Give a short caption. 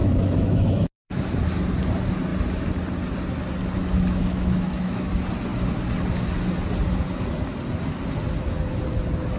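Outboard-powered speedboats running fast past the shore: a steady engine drone under a broad rush of spray and wind.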